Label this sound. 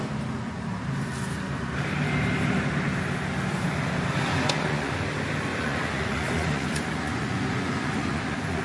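vehicle engine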